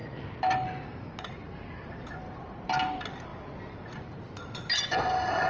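Sharp metal clinks against a lathe's four-jaw chuck, twice with a short ring, while its jaws are adjusted with the spindle stopped. About four and a half seconds in, the lathe starts up and runs with a steady hum.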